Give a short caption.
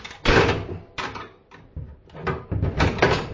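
Irregular plastic clicks, knocks and snaps from a microwave oven door being dismantled: its black plastic edge cover is pried off with a screwdriver.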